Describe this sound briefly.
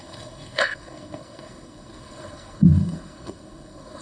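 Handling of plastic mixing cups and a jar of black epoxy tint.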